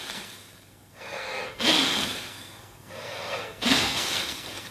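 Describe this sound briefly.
A man blowing hard through pursed lips.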